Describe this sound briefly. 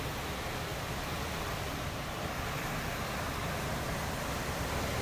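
Hurricane wind and heavy rain through the trees: a loud, steady rush of noise.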